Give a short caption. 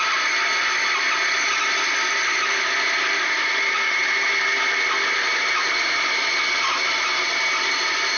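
Bandsaw running and cutting through a cedar block, a steady whine with sawing noise.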